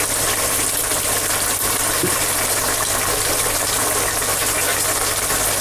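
A pot of egusi soup simmering on the stove, a steady bubbling hiss over a low steady hum, with a couple of faint clicks.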